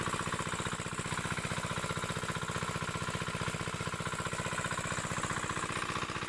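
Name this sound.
toy engine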